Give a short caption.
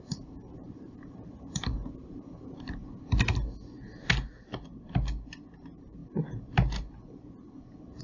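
Computer keyboard keys being pressed.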